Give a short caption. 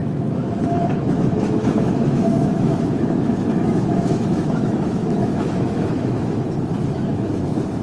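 Articulated electric tram passing close by on street track.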